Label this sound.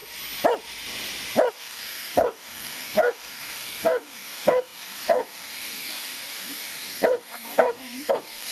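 dog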